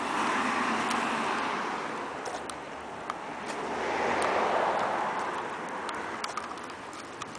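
Road traffic: a car passes by, swelling and fading about half a second in, then another around four and a half seconds in, with a few light clicks in between.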